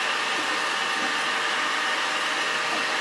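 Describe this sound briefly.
Countertop blender running steadily, blending cooked brown rice, carrot, a whole egg with its shell and hot chicken broth.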